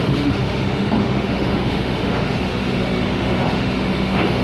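Kobelco hydraulic excavator's diesel engine running steadily under load as the machine works its bucket against an old oil palm trunk, with a few short sharp knocks over the engine.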